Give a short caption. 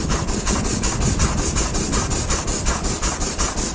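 Peerless size K steam traction engine, nearly a century old, running with a rapid, even beat over a steady hiss.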